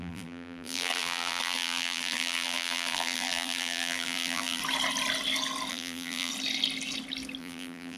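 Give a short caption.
Brine poured from a stainless steel pot into a bowl of raw chicken legs, splashing as the bowl fills.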